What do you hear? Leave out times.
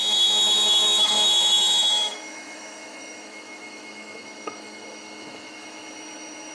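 Table-mounted router with a 6 mm straight bit cutting spline slots through the mitred corners of a wooden box.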